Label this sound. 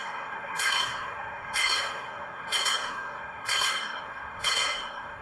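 crossing bell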